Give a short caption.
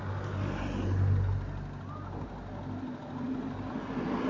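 Street traffic: two vehicles driving past.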